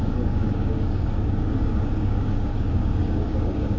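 Steady low rumble with no change or break, the kind of engine or workshop background noise heard inside a parked car.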